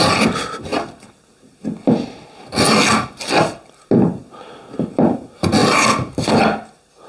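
Router plane paring the floor of a housing joint in tulipwood: the blade shaves the wood in a series of short strokes, about eight, some longer than others, slicing through easily.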